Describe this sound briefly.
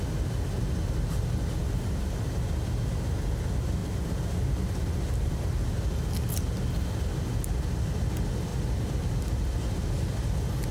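Steady low background rumble.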